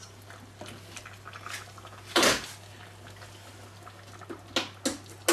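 Wooden spatula and a china plate knocking against an enamelled pot as cabbage rolls are pushed and scraped in: one louder knock about two and a half seconds in, then a few sharp taps near the end. A steady low hum runs underneath.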